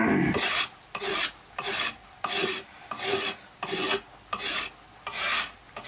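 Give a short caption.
Knife spine scraping factory varnish off a wooden axe handle, down to bare wood.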